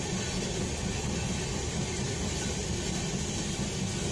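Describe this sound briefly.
Running noise of a moving train heard from aboard: a steady rumble of wheels on the track.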